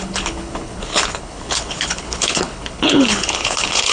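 Scattered light clicks and taps of small objects being handled, growing busier and denser near the end.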